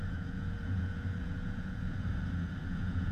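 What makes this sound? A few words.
motorcycle engine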